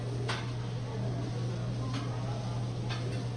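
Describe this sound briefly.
Metal spatulas clacking against a hot cooking griddle several times, over a steady low hum.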